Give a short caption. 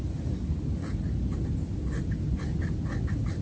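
Hand work at ground level.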